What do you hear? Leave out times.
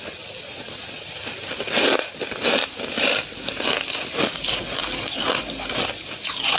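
Freezer frost being bitten and chewed, a run of crisp, irregular crunches.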